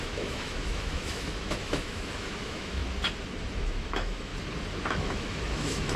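Wind rumbling on the microphone over a steady wash of sea surf, with a handful of short, sharp clicks scattered through.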